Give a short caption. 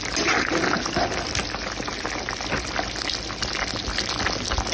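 Chicken curry bubbling and sputtering in a pan, with a spatula stirring and scraping through the thick gravy in several louder stretches.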